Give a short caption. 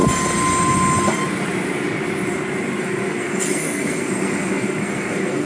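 Automatic tunnel car wash running: a steady mechanical hum and rush of spraying water as cloth curtains work over the cars.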